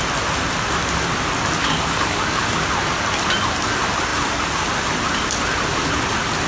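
Steady heavy rain falling, with a few single drips ticking close by. A faint siren wavers up and down in the middle of the rain.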